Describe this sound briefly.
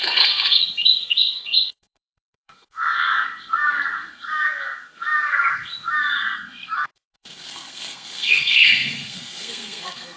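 Birdsong.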